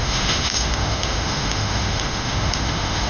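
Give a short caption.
Scattered sharp crackles and clicks from a charcoal fire and a bamboo spit turning a whole chicken in its wooden forks.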